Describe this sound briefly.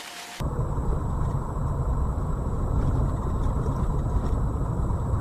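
Dashcam audio from inside a moving car.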